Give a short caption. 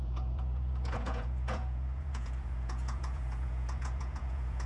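Bobcat S175 skid-steer loader's diesel engine running steadily under load as its backhoe attachment digs and lifts soil, with a few sharp knocks and clatters from the bucket and stones.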